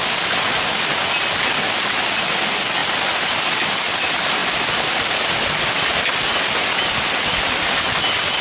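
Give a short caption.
Hail falling hard with rain: a dense, steady hiss of hailstones striking the road, paving and hedges, full of tiny ticks.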